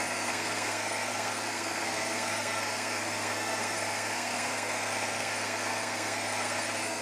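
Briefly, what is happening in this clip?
Niigata (now IHI Power Systems) 13.3-litre turbocharged, intercooled railcar diesel engine, as fitted to JR Hokkaido KiHa 201/261 units, running steadily on a test stand. A thin, high turbocharger whine sits over the engine's low hum.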